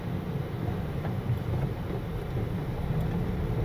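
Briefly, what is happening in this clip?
Car on the move: a steady low rumble of engine and road noise.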